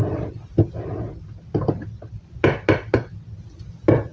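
Sharp knocks on an upturned metal bundt pan, tapped to loosen the pound cake onto the plate beneath. A soft rustling comes first, then three taps about two and a half seconds in and two louder ones near the end.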